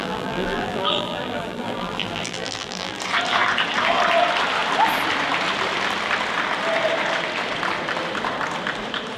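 Audience clapping, rising about three seconds in and fading away near the end, with scattered voices under it.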